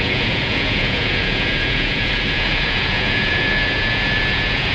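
Steady rush of airflow and jet engine noise inside an Airbus A320 cockpit on final approach, just after the landing gear is selected down. A faint high whistle runs through the middle of it for about three seconds.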